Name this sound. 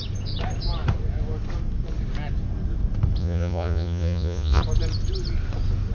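bird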